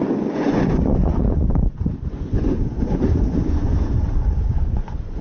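Wind buffeting an action camera's microphone while skiing downhill, a loud rushing rumble that swells about half a second in, with the skis scraping over groomed snow through the turns.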